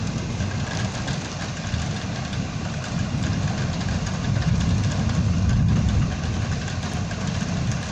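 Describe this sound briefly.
Vehicle engine idling steadily.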